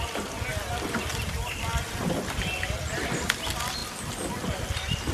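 Low, uneven rumble of wind and movement on the microphone, with faint distant voices.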